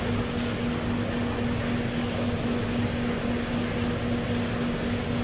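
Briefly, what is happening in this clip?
Steady hum and hiss of a ventilation fan, with one constant low tone and a fainter tone above it, unchanging throughout.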